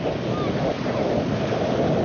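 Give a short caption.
Small waves breaking on a sandy shore with wind on the microphone.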